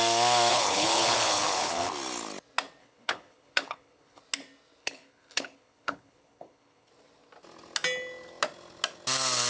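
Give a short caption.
Chainsaw cutting into a wooden boat keel in three bursts, its pitch wavering under load. In between, a hammer strikes a chisel paring the wood: a slow run of knocks.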